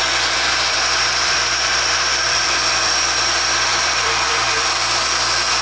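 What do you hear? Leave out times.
Alexander Model 3A pantograph engraving and milling machine running steadily, its spindle and cutter milling the outer edge of a watch dial chapter ring in metal sheet.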